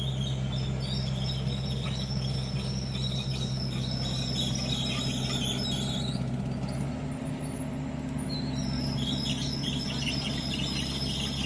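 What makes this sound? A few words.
excavator engine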